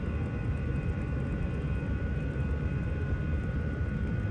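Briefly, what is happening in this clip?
Airbus A321 jet engines at takeoff thrust, heard from inside the cabin during the takeoff roll and climb-out: a loud, steady din of deep rumble with a steady whine on top.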